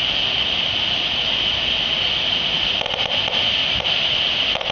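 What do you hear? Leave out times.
HF35C RF analyzer's loudspeaker crackling in short bursts of clicks at irregular intervals over a steady high hiss: the audio rendering of a GE smart meter's pulsed radio transmissions.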